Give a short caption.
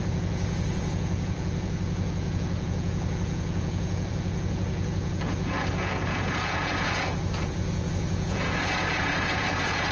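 An engine idling steadily, running to charge the tractor's battery.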